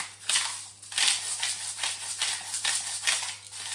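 A hand salt grinder being twisted over a pot of water, a quick run of rasping grinds a few times a second: salting the pasta water. A low steady hum lies underneath.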